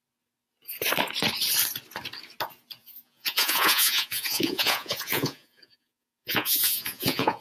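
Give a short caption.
Paper pages of a picture book being turned and handled close to the microphone.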